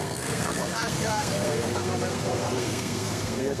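A stream of motorcycles and scooters passing close by, their small engines running in a steady dense rumble, with indistinct voices of people talking over it.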